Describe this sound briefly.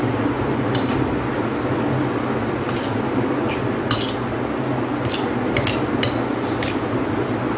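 A metal spoon clinking and scraping against a plate as beef pieces are mixed with spices and sauce.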